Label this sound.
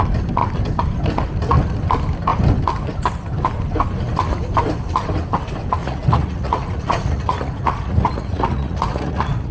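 horse hooves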